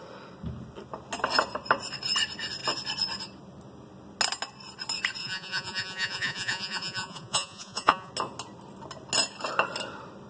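Metal spoon stirring liquid in a square ceramic bowl, scraping and clinking against the sides in two bouts of a couple of seconds each. A few separate clinks of the spoon on the bowl follow near the end.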